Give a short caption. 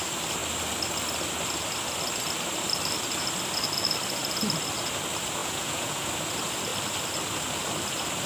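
Insects trilling over a steady outdoor hiss: a high, unbroken tone.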